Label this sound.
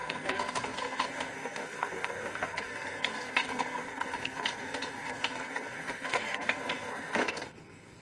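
faucet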